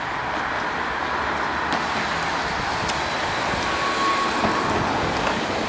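Slow-moving freight train with a heavy-load car rolling along curving track: a steady rumble of wheels on rail, with a few faint clicks and a brief faint squeal about four seconds in.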